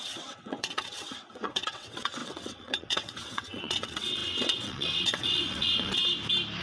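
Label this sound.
knife and bowl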